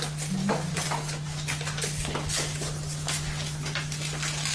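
Small children's scissors snipping paper: a series of short, sharp snips at uneven spacing, about two a second, over a steady low hum.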